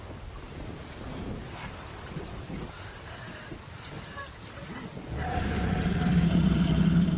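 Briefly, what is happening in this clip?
Film soundtrack of a storm: heavy rain with deep thunder-like rumbling.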